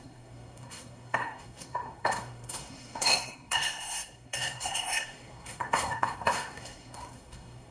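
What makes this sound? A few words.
cutlery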